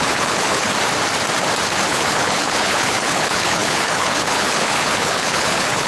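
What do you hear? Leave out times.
Heavy rain falling steadily.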